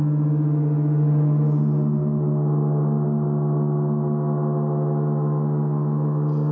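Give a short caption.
Large gong played continuously with a mallet, a steady dense wash of overlapping ringing overtones over a strong deep hum.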